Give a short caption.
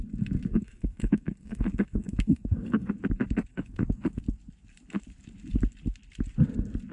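Underwater noise picked up by a camera beneath the surface: water rushing and gurgling around it as the diver moves.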